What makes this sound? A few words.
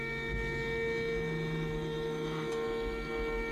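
3D printer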